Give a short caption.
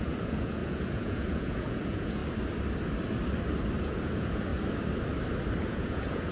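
River water rushing steadily over rocks: an even, unbroken wash of noise.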